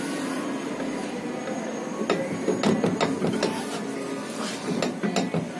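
A handful of light metal clicks and knocks, irregularly spaced, as an automotive alternator's two housing halves are handled and pressed together, over a steady background hum.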